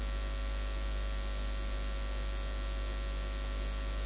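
Steady low electrical mains hum with a faint hiss, unchanging throughout.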